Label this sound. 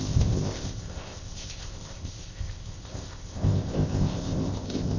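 water spray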